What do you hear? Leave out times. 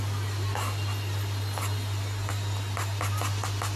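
A stylus tapping on a Samsung Galaxy Tab A7 screen.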